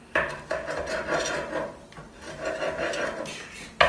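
Pizza cutter wheel rolling and scraping across a stoneware bar pan, chopping cooked chicken. It comes as long back-and-forth strokes, with a sharp new stroke starting near the end.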